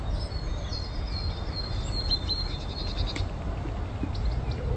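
A small bird sings a quick trill of repeated high notes in the first half, then gives a few single chirps near the end, over a faint steady low rumble.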